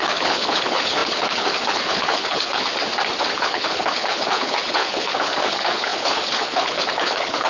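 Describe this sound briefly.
Footsteps of several people walking on a hard tiled floor.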